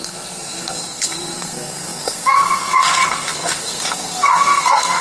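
A dog yelping in short pairs: two yelps about two seconds in and two more about two seconds later. A couple of faint clicks come before them.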